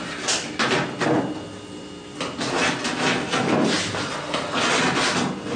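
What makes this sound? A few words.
pipe crimper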